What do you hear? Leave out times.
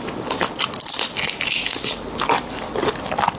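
Raw tiger shrimp being eaten: shells crackling and clicking as they are pulled apart by hand, with biting and chewing. Many sharp little clicks run throughout, with a few louder crunches.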